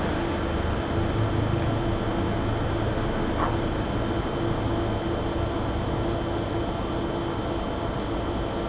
Soundscapes > Urban
250811 05h30 Albi Madeleine Gare - Train (NT5-o)
Subject : Date YMD : 2025 August 11 Early morning : Location : Albi 81000 Tarn Occitanie France. NT5 with a omni capsule (NT5-o). Weather : 24°c ish 60% humidity clear sky, little to no wind (said 10km/h, most locations I was was shielded) Processing : Trimmed and normalised in Audacity.
FR-AV2, NT5o, Occitanie, Tarn, 2025, August, Omni, Tascam, Early-morning, Albi, 81000, France, Mono, Rode, Albi-Madeleine, Single-mic-mono, City, NT5-o, train, Night